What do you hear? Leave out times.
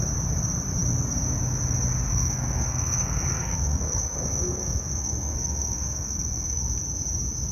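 Barred owls hooting, with faint, wavering bursts of calls.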